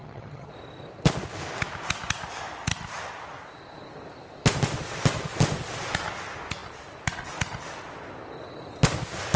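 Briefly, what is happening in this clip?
Fireworks firing in volleys.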